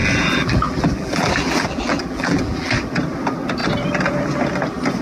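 Inkjet all-in-one printer working: a steady motor whine fades out in the first moments, then its mechanism gives scattered clicks and clacks.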